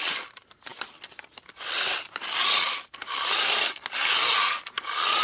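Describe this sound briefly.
Manual hand drill boring, in repeated rasping strokes.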